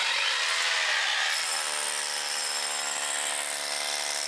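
Electric drill boring a long bit into an old brick wall, running steadily.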